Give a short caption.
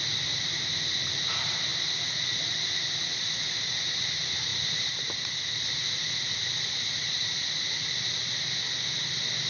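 Steady, unbroken high-pitched drone of insects in the forest, holding one level throughout.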